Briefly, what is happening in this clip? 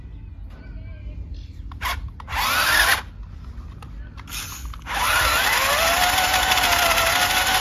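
The small electric motor and gearbox of a toy RC rock crawler whine in many short stop-start bursts as the throttle is worked, the pitch rising and falling with each burst.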